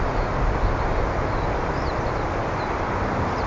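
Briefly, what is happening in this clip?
Steady wind noise, a low rumble with rustling, and faint short high bird chirps scattered throughout.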